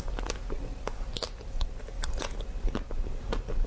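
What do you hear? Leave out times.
Close-up biting and chewing of a chocolate-coated ice cream bar.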